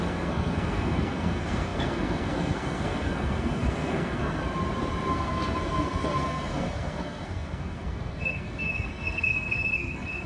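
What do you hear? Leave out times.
Virginia Railway Express commuter train passing close by.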